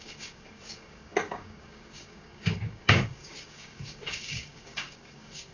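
Kitchen cupboard being opened and rummaged in: a few scattered knocks and clicks, the loudest two close together about three seconds in, then lighter taps.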